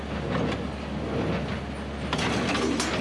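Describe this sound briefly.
Large square baler running on a test after knotter maintenance.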